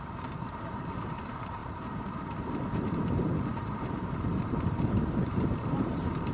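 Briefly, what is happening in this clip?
Wind buffeting and road rumble picked up by a handlebar-mounted camera on a moving bicycle.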